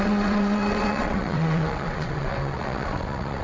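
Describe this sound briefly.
Supercharged four-cylinder engine of a Chevrolet Cobalt SS race car, heard from inside the cabin, pulling hard with the revs climbing and dropping at each upshift.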